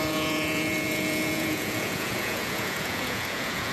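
O-gauge three-rail model train passing close by: the Santa Fe F-unit diesel locomotive gives a steady humming tone for the first couple of seconds, then the freight cars' metal wheels roll along the track with an even rushing noise.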